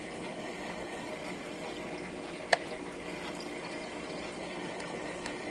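Steady faint hiss with a single sharp click about three seconds in: a volume button pressed on a portable CD player with built-in radio.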